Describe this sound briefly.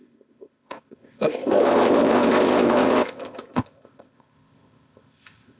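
Electric sewing machine stitching through plush fabric in bursts.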